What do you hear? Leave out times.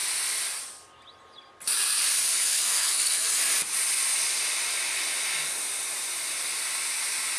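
Cut50 pilot-arc plasma cutter's P80 torch hissing steadily as it cuts 2.5 mm aluminium sheet.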